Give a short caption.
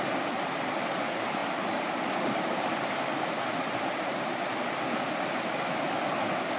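Whitewater rushing steadily as a stream pours through a small concrete weir and churns in the rapids below it.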